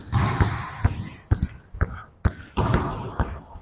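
A basketball being dribbled hard on a gym court in a between-the-legs and crossover ball-handling drill, bouncing about twice a second.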